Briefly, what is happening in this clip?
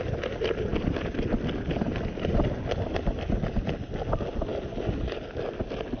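Mountain bike rolling down a rough dirt track on a punctured tyre, the tyre making a rapid, uneven knocking "krok krok krok" amid the rattle of the bike, with wind rumbling on the microphone.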